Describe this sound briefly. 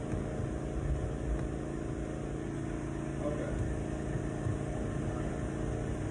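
Steady low mechanical hum, like an engine idling, holding even throughout.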